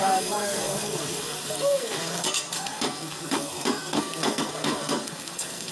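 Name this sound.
griddle cooking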